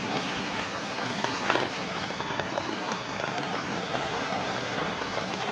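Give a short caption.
Steady rush of a swollen, muddy river in flood, fast water churning over itself.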